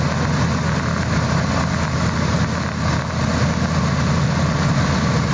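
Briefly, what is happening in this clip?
Boeing B-17 Flying Fortress's four Wright R-1820 Cyclone radial engines idling just after start-up, a loud, steady low rumble.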